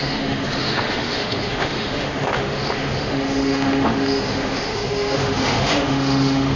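Outdoor farmyard background: small birds chirping over a steady low hum, with a few scattered clicks and knocks, the loudest about two and a half seconds in.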